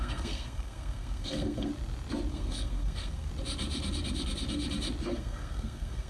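Graphite pencil scribbling on paper in quick back-and-forth shading strokes, coming in several short runs with the longest from about three and a half to five seconds in.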